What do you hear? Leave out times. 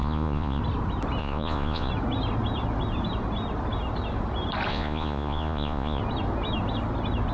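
Birds calling.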